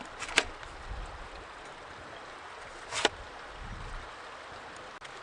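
A folding knife cutting through a peeled apple, its blade clicking sharply against a steel tray twice, about half a second in and again about three seconds in, over a steady hiss.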